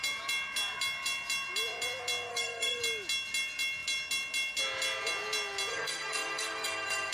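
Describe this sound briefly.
Approaching locomotive sounding a Nathan P2-K5LA five-chime air horn in several long chord blasts, over the steady, rapid dinging of a grade-crossing bell.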